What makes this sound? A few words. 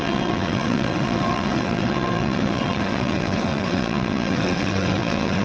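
excavator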